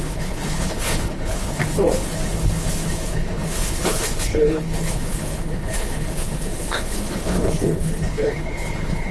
unna, morgenstraße, greek fast food
inside the popular local greek fast food station
soundmap nrw - social ambiences and topographic field recordings
Deutschland, European Union